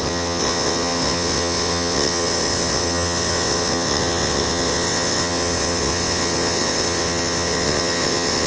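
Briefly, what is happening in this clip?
Helicopter cabin noise in flight: a steady engine whine over a rotor drone, with a low throb that swells and fades at an even, slow rhythm.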